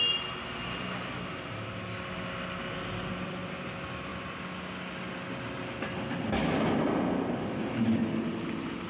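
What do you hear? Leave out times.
Ashok Leyland tipper truck's diesel engine running.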